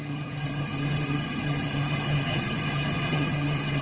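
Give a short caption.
Amal gas burner firing a gas-bottle heat-treating forge, running steadily with a low hum and faint higher tones. It is at full gas, set very rich, while the forge climbs toward 800 °C.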